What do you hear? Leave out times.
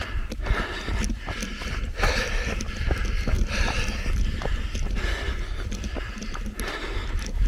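Running footfalls on a dirt trail, a steady quick rhythm of foot strikes, over a low rumble on the microphone.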